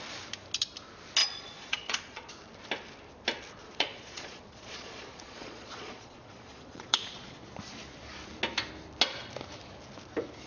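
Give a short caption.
Socket wrench and loosened bolts clinking and knocking against metal as the timing-belt tensioner pulley's bolts are undone.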